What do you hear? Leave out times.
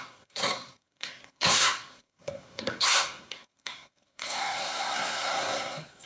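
DeWalt cordless drill run in a series of short trigger pulls, each spinning up and winding down.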